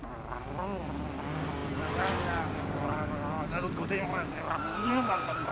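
Sound of a bus driving off: a steady engine rumble with wavering, rising and falling pitches over it.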